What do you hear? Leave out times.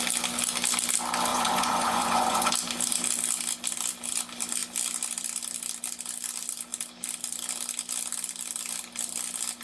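Electrical hum and buzzing from a Dell Optiplex 780's power supply as it fails under abuse.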